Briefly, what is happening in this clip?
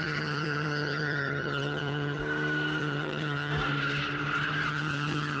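A car doing donuts: its tyres squeal continuously as it slides around on the pavement, while the engine is held at steady high revs that dip and rise slightly.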